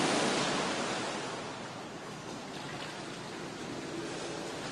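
Pool water splashing from a skimboard run, loudest at the start and dying away over about two seconds into a steady wash of churned, sloshing water.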